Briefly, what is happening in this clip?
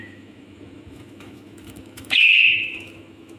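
Caged cucak ijo (greater green leafbird) singing.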